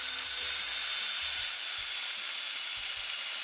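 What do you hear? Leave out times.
Power drill boring a pilot hole for a nail into a wooden board, running steadily with a thin high whine.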